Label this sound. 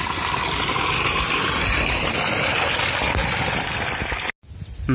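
pouring water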